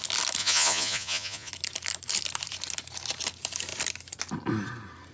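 The shiny plastic wrapper of a small trading-card pack is torn open and crinkled by hand: a dense run of crackling and tearing that thins out about three and a half seconds in, as the cards are slid out.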